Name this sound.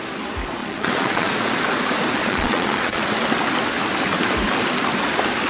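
running water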